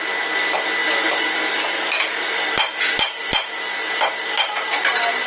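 Blacksmith's hand hammer striking a workpiece on an anvil, about two ringing metallic blows a second at an uneven pace. The three hardest blows come close together near the middle.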